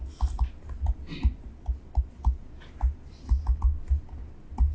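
Stylus pen tapping and scratching on a tablet screen as words are handwritten: an irregular run of quick light clicks, several a second, each with a dull thud.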